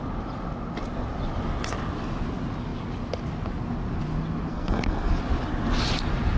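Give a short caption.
Steady low outdoor rumble.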